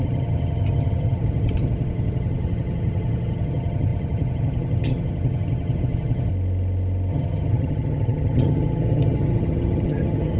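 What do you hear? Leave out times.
Yanmar ViO57 mini excavator's four-cylinder diesel engine running, heard from inside the cab.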